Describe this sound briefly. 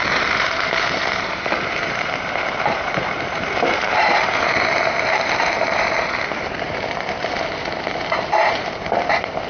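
Meat frying in a thin frying pan held over a wood fire: a steady sizzle with crackling from the burning wood and a few sharper pops.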